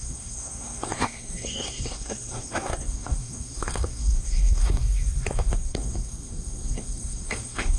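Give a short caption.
A steady, high-pitched drone of insects.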